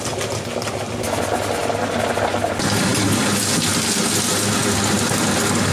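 Mixed vegetables sizzling in a frying pan, a steady hiss that gets louder about three seconds in.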